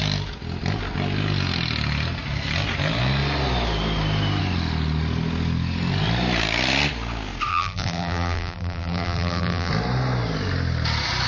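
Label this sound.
motorcycle burnout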